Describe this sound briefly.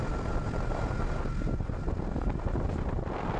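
Wind rushing over the microphone of a moving Yamaha R15M motorcycle, with the bike's engine running underneath.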